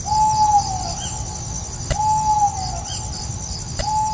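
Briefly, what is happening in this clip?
A short rustle of the camera being handled.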